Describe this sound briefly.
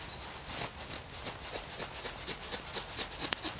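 A knife cutting and splitting small dry sticks, heard as short scrapes and light ticks.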